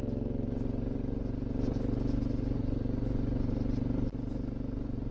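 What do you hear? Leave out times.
Single-cylinder dirt-bike engine running under way on a gravel road, recorded from the bike itself.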